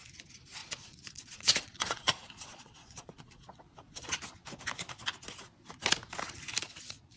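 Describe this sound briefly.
A square of origami paper being folded and creased by hand.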